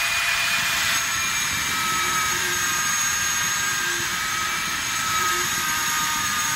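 High-speed milling spindle motor running with a steady whine and hiss while its end mill cuts an aluminium workpiece on a CNC-converted lathe.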